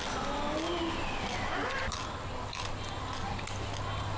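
Crisp roast suckling pig skin crackling in a run of sharp clicks as pieces are torn apart by hand, over steady background noise with a gliding tone in the first half.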